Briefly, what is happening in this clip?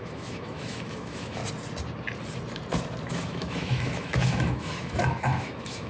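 A Belgian Malinois licking out an empty cast-iron skillet: irregular wet tongue laps with small clicks and knocks against the pan.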